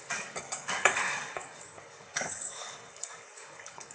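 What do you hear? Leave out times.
A small dog eating from a ceramic plate on a tile floor: irregular clinks and knocks of the plate as its muzzle pushes and licks it, mixed with the dog's gobbling and licking.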